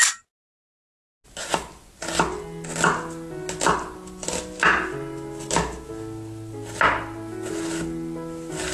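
Chef's knife chopping an onion on a wooden cutting board: about ten separate knocks of the blade on the board, spaced slowly and unevenly, starting about one and a half seconds in. It is preceded right at the start by a short, loud burst of noise.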